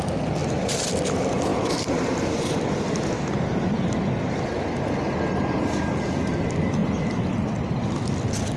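Calico cat purring steadily, right up against the microphone, with a few brief rustles of fur brushing past it about a half and one and a half seconds in.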